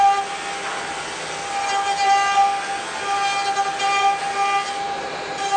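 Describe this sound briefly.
CNC router spindle whining steadily with a high tone while its V-bit cuts grooves into a wooden panel.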